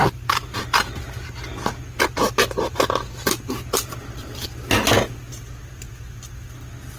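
Scissors snipping a sheet of vinyl decals: a run of short, sharp snips and clicks, the loudest two just after four and a half seconds in, after which the snipping stops.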